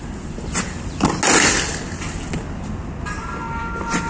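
Cricket ball struck by a bat: one sharp crack about one and a half seconds in, with a couple of lighter clicks just before it.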